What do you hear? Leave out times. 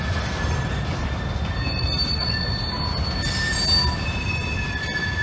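Freight train of covered hopper cars rolling slowly on rusty track.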